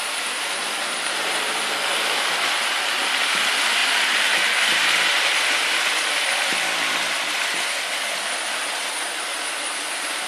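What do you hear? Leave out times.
Hornby OO gauge model trains running on the layout's track: a steady rolling rumble and hiss of metal wheels on rail and electric motors.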